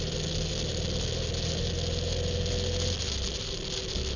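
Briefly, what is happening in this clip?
Motorcycle engine running at road speed, picked up by a bike-mounted camera along with wind hiss.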